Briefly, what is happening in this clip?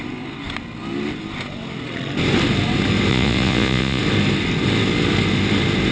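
TM supermoto motorcycle engine running at low speed.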